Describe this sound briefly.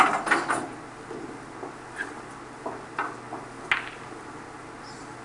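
Snooker balls clicking together on the table.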